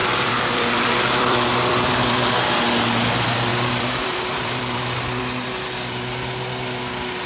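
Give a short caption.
Toro zero-turn riding mower's engine running steadily as it mows through leaf-covered grass.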